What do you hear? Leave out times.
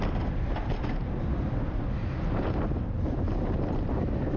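Riding noise of a bicycle on rough, cracked pavement, heard on the bike's camera: a steady rumble with wind buffeting the microphone and frequent small jolts and rattles.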